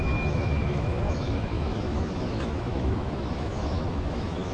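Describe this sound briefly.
Small birds chirping again and again over a steady low outdoor rumble.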